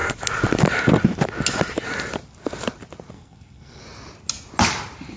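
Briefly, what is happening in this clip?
Heavy steel hand tool striking and breaking a concrete slab, a handful of sharp blows scattered through.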